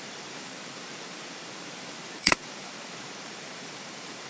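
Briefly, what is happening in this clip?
Computer mouse button clicks, eight sharp ones at uneven intervals, each a quick double tick of press and release. Faint steady hiss lies between them.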